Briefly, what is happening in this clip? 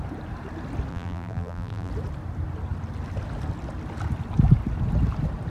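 Small waves of Lake Superior lapping on a pebble beach.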